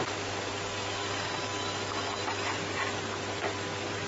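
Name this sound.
lamp ballast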